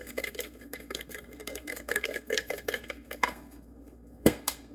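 A garlic-and-parsley seasoning jar shaken and tapped over a bowl: a quick run of light clicks and rattles for about three and a half seconds, then one sharp knock near the end.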